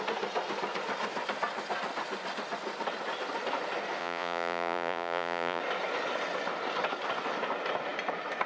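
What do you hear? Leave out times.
BR Standard Class 4MT 2-6-4 tank steam locomotive working as it approaches, its two-cylinder exhaust beats growing steadily louder.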